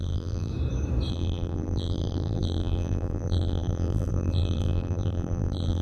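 Night insects chirping in a steady rhythm of short, high-pitched calls, a little more often than one a second, over a low steady rumble.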